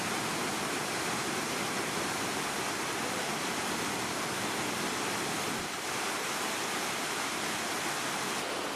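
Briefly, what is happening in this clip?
Waterfall and rocky stream: a steady, loud rush of falling and tumbling water.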